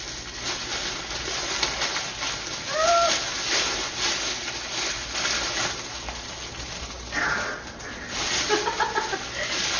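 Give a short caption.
Packaging being handled: dense crinkling and rustling with a few brief pitched squeaks in between.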